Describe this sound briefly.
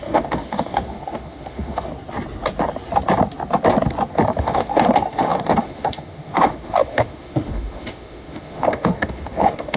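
Irregular plastic clicks, clacks and knocks from a toy garbage truck and a toy garbage can being handled, the truck's orange lifting arm working the can.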